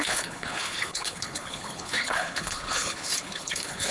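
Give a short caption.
Meal sounds: scattered small clicks and knocks.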